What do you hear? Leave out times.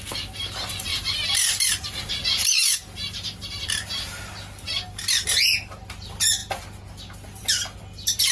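Pineapple green-cheeked conures giving short, harsh squawks and chirps at irregular intervals, over a steady low hum.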